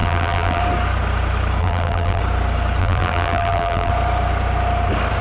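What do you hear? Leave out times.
Deutz-Fahr 55F tractor engine running at a steady speed while pulling a row cultivator, with a thin steady whine over the low engine sound.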